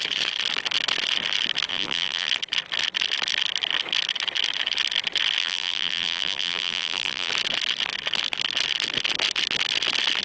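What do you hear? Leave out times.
Mountain bike riding over a rough dirt-and-stone trail: constant irregular rattling and clatter from the bike and its mounted camera, under a steady high hiss.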